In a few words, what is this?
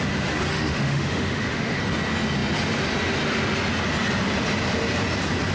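freight train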